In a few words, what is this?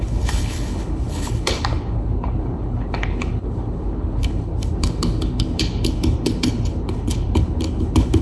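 spoon stirring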